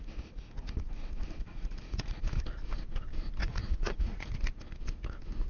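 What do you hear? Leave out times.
Hands and a screwdriver working on an RC car chassis: scattered light clicks and scratching as the plastic gear cover is unscrewed and pulled off.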